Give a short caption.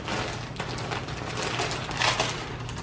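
White plastic poly mailer being torn open and handled, an irregular run of ripping and crinkling plastic.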